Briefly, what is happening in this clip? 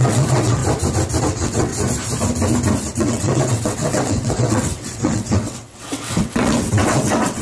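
Felt-tip markers scribbling on paper laid on a tabletop.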